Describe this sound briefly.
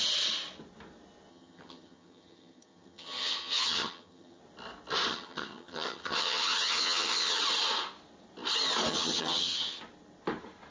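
Power drill with a 1¾-inch hole saw cutting a hole through the side of a plastic 5-gallon food-grade bucket.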